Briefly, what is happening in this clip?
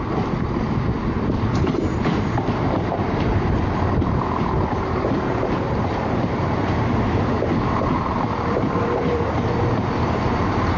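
ScotRail Class 170 Turbostar diesel multiple unit running slowly past at close range, its underfloor diesel engines rumbling steadily while the wheels click over rail joints and points.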